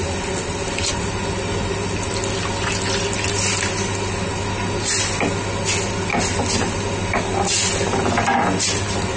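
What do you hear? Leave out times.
Kitchen work sounds: scattered light taps and clinks, some with short watery tails, over a faint steady hum.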